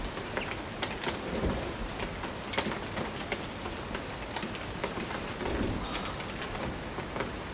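Rain falling on rainforest foliage: a steady hiss scattered with many small drop ticks. A low bird call sounds twice, about two and six seconds in.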